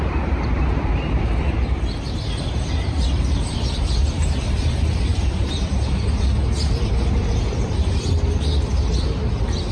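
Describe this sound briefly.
Outdoor street ambience: a steady low rumble of distant traffic.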